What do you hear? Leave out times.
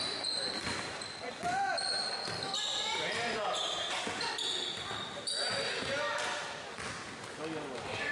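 Basketball game sounds in a gymnasium: a ball bouncing on the hardwood floor and sneakers squeaking in short, high chirps, with spectators' voices.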